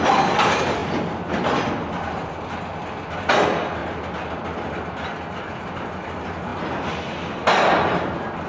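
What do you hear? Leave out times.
Freight cars rolling slowly through a rail yard.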